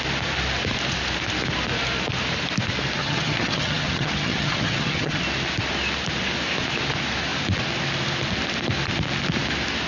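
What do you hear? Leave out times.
Steady monsoon rain falling, a constant hiss with irregular sharp taps of drops hitting close by.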